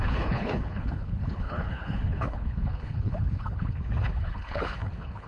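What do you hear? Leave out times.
Gusty squall wind buffeting the microphone over water slapping and splashing against a canoe being paddled through choppy waves, with a few sharp knocks and splashes along the way.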